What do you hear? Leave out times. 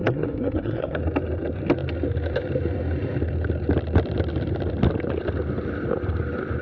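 Mountain bike descending a dirt singletrack at speed: a steady rushing noise with frequent sharp clicks and rattles as the bike runs over the rough trail.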